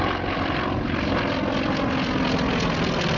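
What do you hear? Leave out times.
North American T-28C Trojan's Wright Cyclone nine-cylinder radial engine and propeller running hard in a display flypast.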